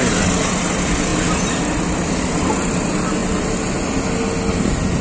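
Steady outdoor rushing noise of road traffic, with no single event standing out.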